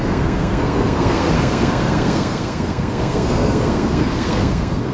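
Ocean surf breaking and washing up a sand beach in a steady rush, with wind buffeting the microphone.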